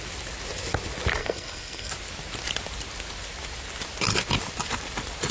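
Gloved hands scraping and pulling at wet soil and leaf litter to dig out a wild ginseng root: a few short, scattered scrapes and crackles, the loudest cluster about four seconds in, over faint rain patter.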